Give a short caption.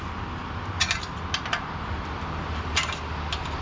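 Scattered small clicks and light metallic rattles of hands and a tool working a motorcycle fuel pump and float assembly loose from its tank flange.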